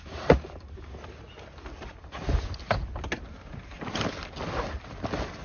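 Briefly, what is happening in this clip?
Luggage being loaded into a car boot: irregular thumps and knocks of bags being set down and shifted.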